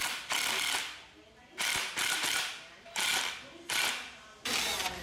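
Cordless DeWalt impact wrench driving a lug stud installer tool, pulling a wheel stud into the axle flange, in about five short bursts of under a second each with brief pauses between.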